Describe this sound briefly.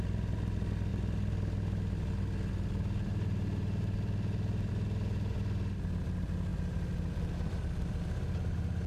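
Yamaha V Star 1300's V-twin engine running under way at steady road speed, heard from the rider's seat. Its note shifts in pitch a few times as the speed changes.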